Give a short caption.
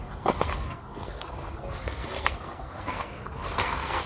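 River water trickling and lapping, with scattered sharp clicks and a few short, very high bird calls over a low steady rumble.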